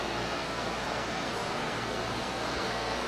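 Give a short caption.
Tokyo Metro Yurakucho Line subway train running at the platform with steady rolling noise.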